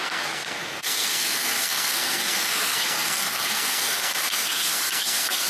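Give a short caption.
Pad Thai frying in a hot pan.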